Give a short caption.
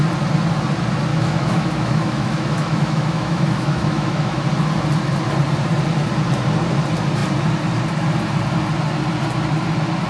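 Steady low mechanical drone of a kitchen extractor hood fan running over a charcoal grill, with a few faint clicks of metal skewers.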